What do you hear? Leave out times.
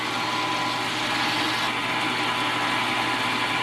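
Benchtop mill-drill's spindle motor running steadily with a constant hum and a spinning edge finder in the chuck, while the X-axis is fed slowly toward the part.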